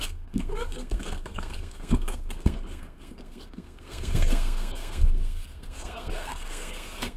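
Cardboard cases being handled: a cardboard inner case shifted and lifted out of a larger cardboard master carton, with rubbing, scraping and a series of knocks. The loudest is a heavier thump about four and a half seconds in.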